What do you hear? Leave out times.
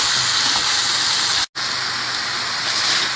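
Fresh spinach leaves sizzling and wilting in a frying pan of butter, olive oil and softened onions, as a wooden spoon stirs them.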